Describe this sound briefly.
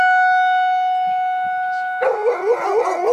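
A tornado warning siren holds one steady tone.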